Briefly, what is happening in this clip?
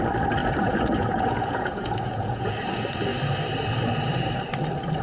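Scuba diver breathing through a regulator underwater.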